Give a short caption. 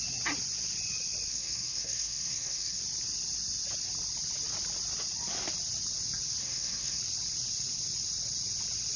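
A dense insect chorus buzzing in one steady, high-pitched drone.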